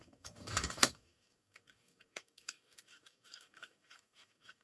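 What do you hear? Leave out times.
Clicks, rattles and knocks of small plastic and metal electrical parts being handled and dismantled with a screwdriver.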